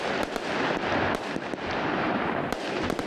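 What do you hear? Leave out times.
Aerial fireworks going off in rapid succession: a dense run of bangs and pops over a continuous hiss.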